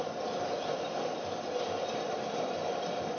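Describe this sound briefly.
Probat two-barrel sample coffee roaster running with a steady hum from its turning drums and air blower, beans tumbling inside, mid-roast as the beans turn brown, before first crack.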